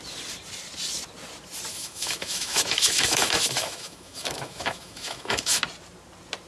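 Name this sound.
phone handling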